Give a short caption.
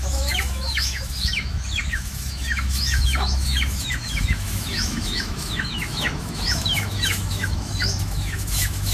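Chickens clucking.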